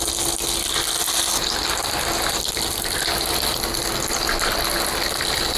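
Noodle pakoras frying in hot oil in a pan: a steady sizzling hiss with small crackles, dropping in level a little under one and a half seconds in.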